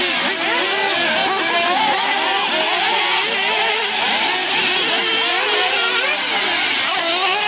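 A pack of nitro RC buggies' small two-stroke glow engines racing together, each revving up and falling back as the cars accelerate and slow for the corners, so many overlapping pitches rise and fall continuously.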